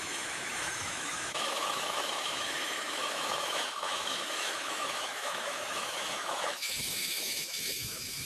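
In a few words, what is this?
circular saw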